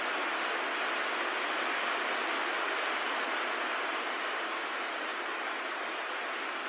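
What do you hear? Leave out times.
Heavy storm rain pouring down in a dense, steady hiss.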